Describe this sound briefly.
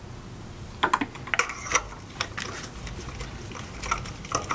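A 3/8-inch hand ratchet with a spark plug socket clicking in quick runs, with pauses, as spark plugs are loosened and backed out of the engine.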